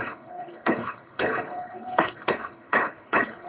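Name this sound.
stirring pan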